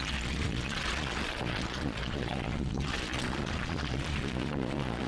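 Wind buffeting an action camera's microphone while a mountain bike descends a rocky trail, its tyres rumbling over loose stones with constant small clatters and rattles from the bike.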